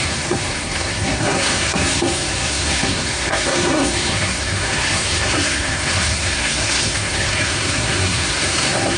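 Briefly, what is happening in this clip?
Pork ribs in masala paste sizzling in a frying pan while a spatula stirs and turns them, with a few short scrapes and knocks of the spatula against the pan.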